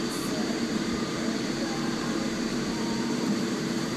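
Engine of a piece of heavy equipment, likely an excavator, running steadily with a low, even drone.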